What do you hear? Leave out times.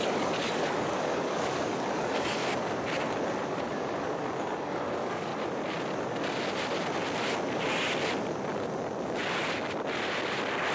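Wind rushing and buffeting over the microphone of a roof-mounted camera on a 4x4 driving across sand dunes, gusting harder in places. The vehicle's engine runs faintly underneath.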